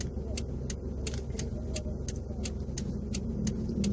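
Car indicator ticking at an even pace, about three clicks a second, over the steady hum of the car's engine and road noise inside the cabin.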